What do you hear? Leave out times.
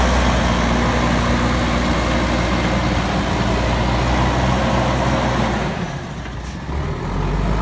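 JCB backhoe loader's diesel engine running and revving as the front bucket works, its pitch rising and falling.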